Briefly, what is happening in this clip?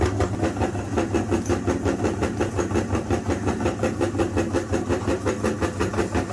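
Electric meat grinder running steadily under load, its auger crushing sticks of chalk and forcing the powder through the cutting plate, with a low motor hum and a rapid, even churning pulse.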